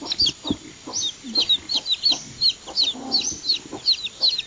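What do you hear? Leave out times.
Baby chicks peeping constantly.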